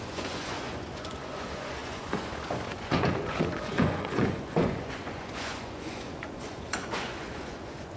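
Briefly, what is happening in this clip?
Car battery being connected.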